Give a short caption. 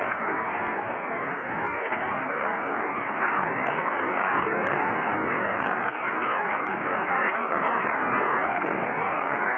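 Para Falls on the Caura River pouring in flood: a steady, even rushing of falling water.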